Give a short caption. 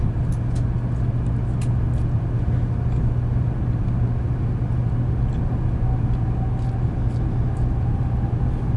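Steady running noise inside the passenger cabin of a 700 series Shinkansen at speed: a low hum and rumble with a faint wavering whine over it, and a few faint clicks.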